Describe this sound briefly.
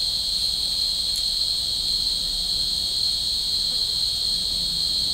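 Steady, high-pitched insect chorus, unbroken and even.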